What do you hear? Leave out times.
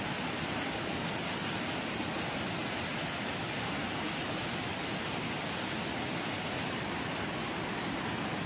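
Loud, steady rush of a flooded river, muddy water pouring through a rocky gorge.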